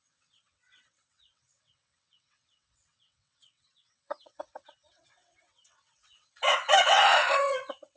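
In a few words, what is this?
rooster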